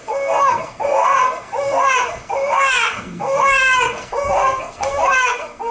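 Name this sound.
baby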